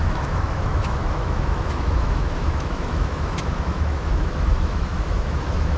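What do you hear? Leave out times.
Outdoor background noise: a steady low rumble with a few faint ticks.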